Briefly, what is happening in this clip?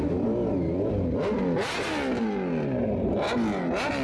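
Sport-bike engines, among them a green Kawasaki Ninja's, being revved hard again and again.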